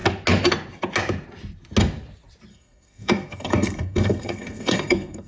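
A steel 17 mm combination spanner clicking and scraping on a wiper spindle nut as it is lifted off and refitted to turn the nut in short bites. The sharp metal clicks come a few to the second, stop briefly about two seconds in, then start again.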